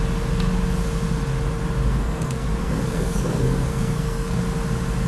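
A steady mechanical hum: a low drone with a constant tone in it, and a few faint clicks over it.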